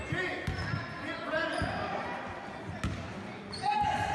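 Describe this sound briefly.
Basketball game in a gymnasium: a ball bouncing on the hardwood court among the indistinct voices of players and spectators, all echoing in the large hall.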